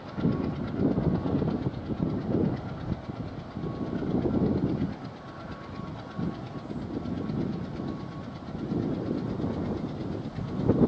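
MLW diesel locomotives approaching, their engines running with an uneven, pulsing throb that grows louder near the end.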